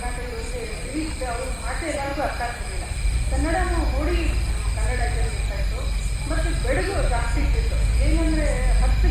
Dharwad, Garag Road, Shridharanand Asram
India, Karnataka, Ashram, insects, night, Namasté, Namaskar
18 February 2011, 19:48